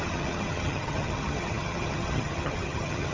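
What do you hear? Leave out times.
Car engine running with tyre and road noise, heard from inside the cabin while driving on a snow-covered road: a steady low drone that shifts in pitch now and then as the engine speed changes.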